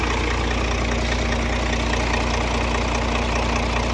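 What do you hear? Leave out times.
Renault Premium 450 DXI truck's six-cylinder diesel engine idling steadily, heard close up in the open engine bay.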